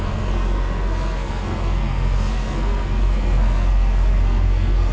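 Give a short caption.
Diesel engine of a Volvo VNL860 semi truck, heard from inside the cab, running steadily with a low hum as the truck rolls slowly.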